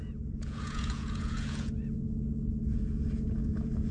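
A boat motor running steadily with a low, even hum that slowly grows louder. About half a second in there is a brief hissing rush.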